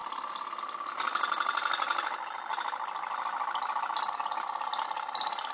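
Tin pop-pop boat running, its candle-heated boiler making a rapid, steady pop-pop as the water inside flashes to steam, jets out of the exhaust tubes and is drawn back in, driving the boat forward. About a second in it turns louder and buzzier for about a second.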